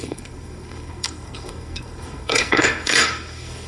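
A man tasting a mouthful of food: quiet mouth sounds, then three short, breathy smacking sounds about two and a half seconds in.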